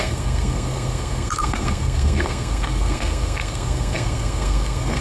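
A crunchy snack stick bitten and chewed close to the microphone: two crisp crunches, one at the start and one about one and a half seconds in, then fainter chewing clicks.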